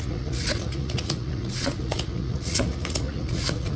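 Pokémon trading cards being flipped through by hand, each card slid from the front of the stack to the back, making a handful of short card flicks spread unevenly through a few seconds.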